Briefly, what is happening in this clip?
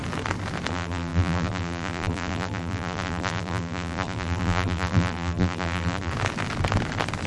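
Wind buffeting the camera microphone: a gusty low rumble with crackling on top.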